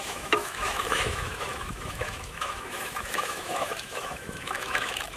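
Roasted rice flour poured into warm jaggery water in a metal pot while a spoon stirs it: soft sloshing and trickling of the liquid, with a few light clicks of the spoon against the pot.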